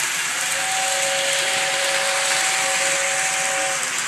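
Lionel O-gauge toy steam train set running on its track with a steady hiss, while its whistle sounds a two-note chord held for about three seconds, starting shortly after the beginning.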